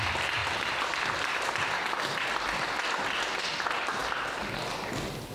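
Audience applauding, a dense run of hand claps that dies away about five and a half seconds in.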